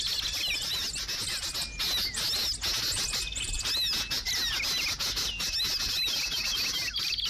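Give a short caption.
Bird-lure recording of agitated, noisy sooty-headed bulbuls (kutilang) mixed with the chatter of small birds.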